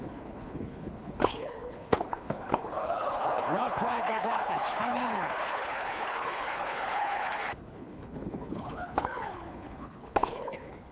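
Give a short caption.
Tennis ball struck by rackets a few times.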